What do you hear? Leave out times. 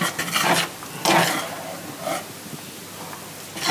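Wire whisk beating thick chocolate cake batter in a plastic bowl: faint, quick, irregular scraping and tapping strokes in two spells.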